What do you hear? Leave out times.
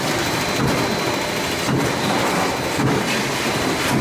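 Sheet-metal forming machinery running: steel-strip roll-forming lines and mechanical power presses.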